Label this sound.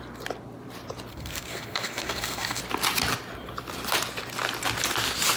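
gum pouch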